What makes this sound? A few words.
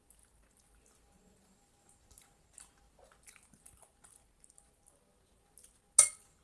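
spoon and bowl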